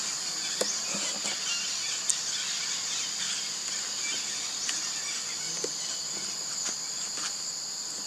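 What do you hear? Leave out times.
Steady, high-pitched insect chorus, a continuous shrill drone on two pitches.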